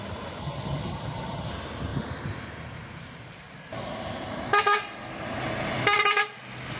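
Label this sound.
truck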